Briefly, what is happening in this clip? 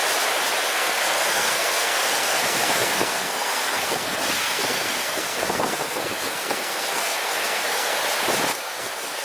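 Shallow rocky river rushing over boulders, a steady loud hiss of moving water.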